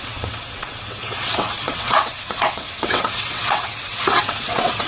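Metal spatula scraping and clacking against a metal kadai as mashed potato is broken up and stirred into frying masala, over a low sizzle. The clacks start about one and a half seconds in and come every half second to second.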